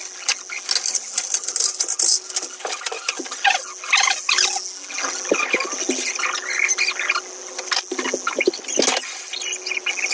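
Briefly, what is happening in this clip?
Light clicks and rustles of Christmas ornaments and their clear plastic packaging being handled and hung on an artificial tree.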